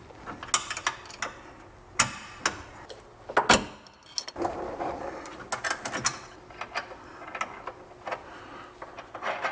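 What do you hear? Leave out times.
Metal hardware clinking and knocking as a bolt, washers and spacers are worked into a Panhard bar rod end and its bracket.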